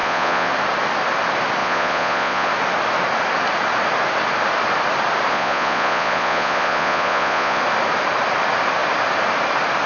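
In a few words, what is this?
stream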